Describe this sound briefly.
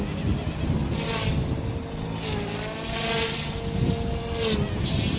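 OMPHOBBY M2 mini electric 3D RC helicopter flying full-throttle aerobatics: the brushless direct-drive motor and rotor whine, the pitch dipping and rising with each manoeuvre, with several brief rushing swells of noise.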